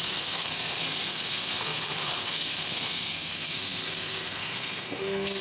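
Butter sizzling in a hot frying pan on the stove, a steady hiss.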